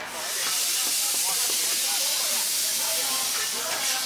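Compressed air hissing steadily for about three and a half seconds, coming in just after the start.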